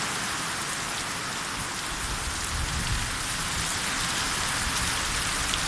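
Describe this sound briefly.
Heavy rain pouring down in a steady hiss over a flooded yard.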